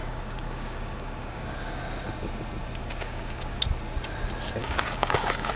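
A steady low hum throughout, with a few faint clicks and taps in the second half.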